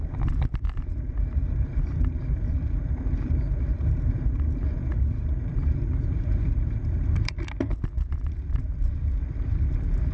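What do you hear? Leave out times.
Steady low rumble of wind buffeting and tyre roll picked up by a handlebar-mounted camera on a moving bicycle.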